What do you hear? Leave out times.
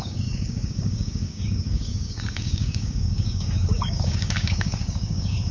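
Water splashing and dripping as a mesh fish trap full of fish is lifted and handled in shallow water, with scattered small splashes and clicks over a steady low rumble.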